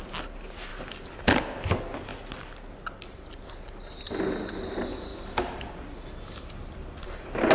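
Two people eating off plastic plates without hands, mouths in the food: chewing and slurping noises, with two sharp knocks about a second in and a louder burst near the end.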